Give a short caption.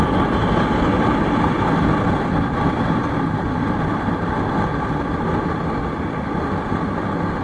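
Motorcycle engine running steadily under way, mixed with road and wind noise, heard from on the moving bike.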